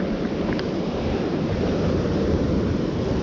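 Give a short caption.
Ocean surf breaking and washing over rocks, with wind buffeting the microphone.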